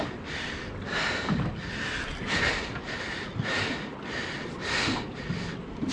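Heavy, rapid breathing of a person straining hard while fighting a large kingfish on rod and reel, about two breaths a second.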